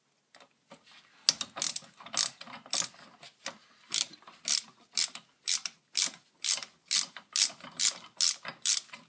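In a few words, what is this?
screwdriver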